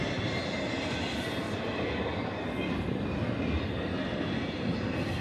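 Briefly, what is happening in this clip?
Intermodal freight cars, well cars loaded with truck trailers and double-stacked containers, rolling past at speed: a steady deep rumble of steel wheels on the rails that swells and eases as the cars go by. Thin high ringing tones drift in and out over the rumble.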